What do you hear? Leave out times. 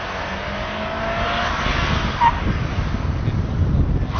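First-generation Subaru Forester driving a skidpan cone course.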